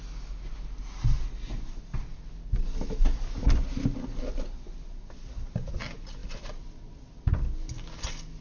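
Knocks and clicks of objects being handled on a table as a brocade-covered box is opened and its lid set aside. The sharpest knocks come about a second and a half, three and a half and seven and a half seconds in.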